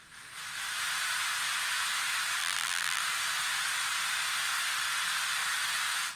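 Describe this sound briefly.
Pink noise test signal played through the treble band of a three-way PA system, a steady hiss with nothing below about 1 kHz where the crossover cuts it off, checking that the high-frequency way sounds on its own.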